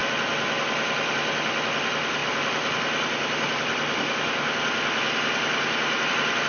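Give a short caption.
An engine running steadily at idle.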